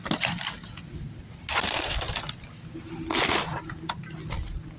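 Footsteps crunching through dry undergrowth and twigs: a few separate crunching steps, the loudest about two seconds in.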